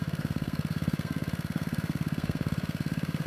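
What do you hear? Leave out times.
Honda GP160 single-cylinder four-stroke engine of a portable water pump running steadily.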